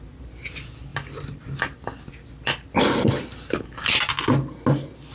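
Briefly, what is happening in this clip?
A hand crimping tool and a wire fitted with a red insulated spade connector being handled and squeezed: scattered sharp clicks and short rustles.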